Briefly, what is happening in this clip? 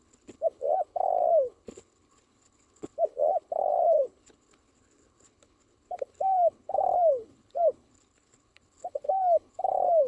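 Spotted dove cooing.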